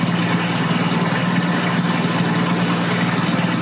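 1975 AMC Gremlin X engine idling steadily, with an even, rapid pulse.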